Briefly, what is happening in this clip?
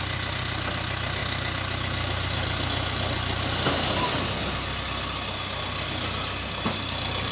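Tractor diesel engine running steadily while its hydraulics hold the tipping trolley raised. Bricks slide and clatter out of the trolley.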